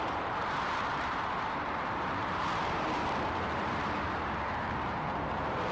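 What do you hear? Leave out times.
Heavy motorway traffic: a steady rush of tyre and engine noise from cars, vans and lorries, swelling and easing as individual vehicles go by.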